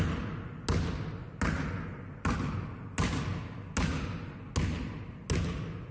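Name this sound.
basketball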